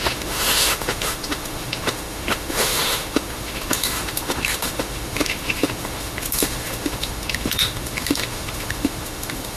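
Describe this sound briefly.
Close-up eating sounds: a person chewing mouthfuls of a tantan gyoza hotpot of bean sprouts, tofu and dumplings.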